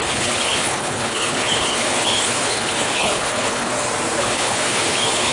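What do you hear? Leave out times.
Outdoor ambience: a steady background hiss with short high chirps scattered throughout.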